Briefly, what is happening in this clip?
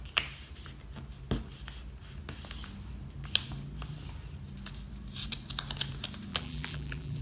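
A sheet of paper being folded by hand into a paper airplane: faint rustling and crinkling with scattered sharp taps and scrapes as the creases are pressed flat, over a low steady hum.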